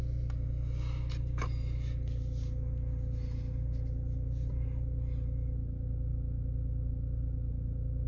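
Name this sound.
car engine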